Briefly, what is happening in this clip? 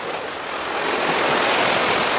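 Sea waves washing and breaking.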